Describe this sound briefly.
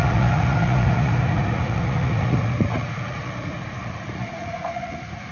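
Tsugaru Railway diesel railcar pulling away from the platform.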